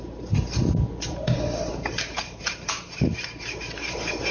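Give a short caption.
Wooden rolling pin rolling out a ball of paratha dough on a floured counter: soft rubbing and scraping broken by scattered light taps and a few dull knocks.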